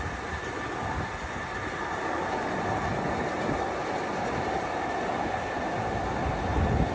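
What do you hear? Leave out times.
Heavy machinery on an iron-ore loading wharf, ore conveyor and rail-mounted shiploader, running with a steady rattling rumble and a faint whine, like a passing train.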